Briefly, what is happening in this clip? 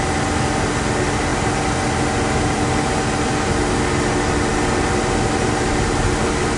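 Tractor engine idling steadily: a constant, even hum that does not rise or fall.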